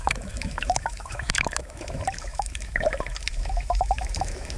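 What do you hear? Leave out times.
Moving water heard through an underwater camera's housing just below the surface.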